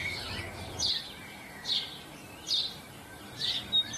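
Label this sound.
songbird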